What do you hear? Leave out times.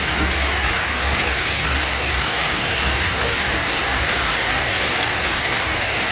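A long train of H0-scale Roco ore hopper cars rolling along model railway track: a steady rushing clatter of many small wheels on the rails, with a low hum underneath.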